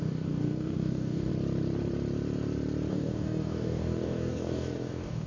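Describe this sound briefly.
Motorcycle engine running steadily under way on a ride up a dirt road.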